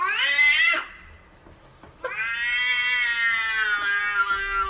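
Domestic cat meowing in two long, drawn-out yowls: the first rises in pitch and breaks off about a second in, and the second, starting about two seconds in, is held for several seconds.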